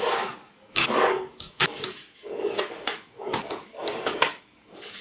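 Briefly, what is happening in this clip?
Small neodymium magnetic balls clicking and clattering as strips of them are snapped together and pressed onto a flat magnetic-ball sheet. The clicks come in irregular clusters, with a few short pauses.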